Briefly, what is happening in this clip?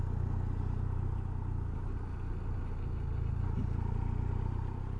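BMW R1200C's air/oil-cooled boxer twin engine running steadily under way, heard from the rider's position along with road noise.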